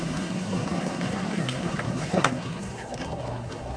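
Seawater washing and trickling among jetty rocks, over a steady low hum, with a couple of sharp clicks near the middle.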